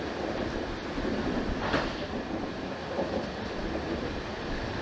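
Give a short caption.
Loaded open hopper wagons of a freight train rolling past close by: a steady rumble of steel wheels on the rails, with a few sharp clicks from the running gear.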